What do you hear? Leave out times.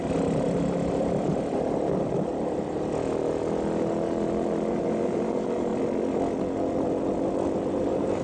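Motorcycle engine running under way, its pitch drifting slowly up and down with speed, over a low rumble of wind on the microphone, with a few brief knocks.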